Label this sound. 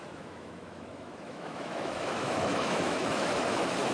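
waves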